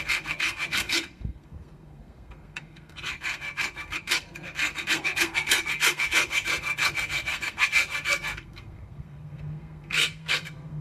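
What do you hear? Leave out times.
Rapid scratching as a thin metal rod is scraped back and forth across painted steel angle iron to score a cut line. It comes in four bursts.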